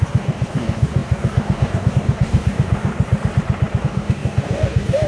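Boat's engine running at a steady, low pulsing beat, about seven beats a second. A brief wavering pitched call sounds near the end.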